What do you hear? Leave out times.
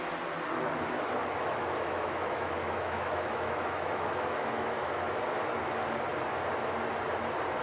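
Mitsubishi traction elevator car travelling down.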